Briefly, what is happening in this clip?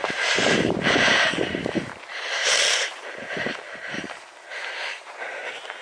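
A person's breathing close to the microphone: irregular breathy puffs of noise.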